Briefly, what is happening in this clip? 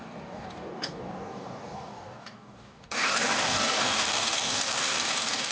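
Johnson 15 hp two-cylinder two-stroke outboard being spun over by an electric drill on its flywheel nut, its recoil starter removed.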